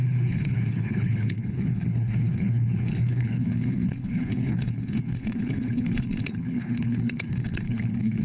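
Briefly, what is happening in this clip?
Mountain bike ridden fast on a paved road, heard from a GoPro mounted on the bike or rider: a steady tyre hum and wind rush whose pitch slowly falls, with scattered clicks and rattles from the bike.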